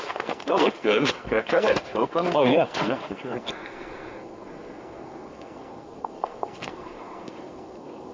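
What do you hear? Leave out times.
Footsteps in wet snow: scattered, irregular soft crunches over a faint steady background.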